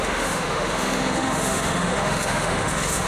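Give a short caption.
Gas leaf blower running at high throttle.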